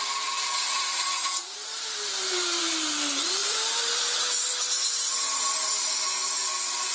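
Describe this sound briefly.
Electric angle grinder spinning up and cutting into the rusted steel bushing ring of a car's rear axle beam, with the grinding hiss of the disc on metal.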